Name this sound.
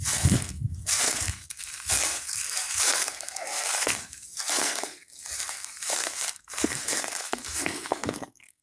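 footsteps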